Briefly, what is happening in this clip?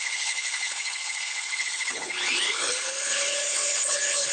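A corded handheld power carving tool runs with a steady high-pitched whine as it cuts into foam, with a vacuum cleaner running beside it to catch the dust.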